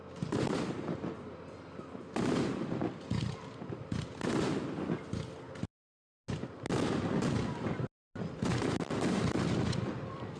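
Aerial fireworks shells bursting: a few separate loud bangs, then bangs coming thick and fast in the second half. The sound cuts out completely twice, briefly.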